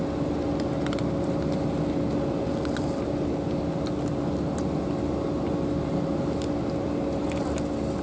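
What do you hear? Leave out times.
Cats crunching dry kibble, heard as scattered small clicks over a steady low hum.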